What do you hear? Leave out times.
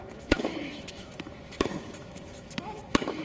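Tennis rally on a hard court.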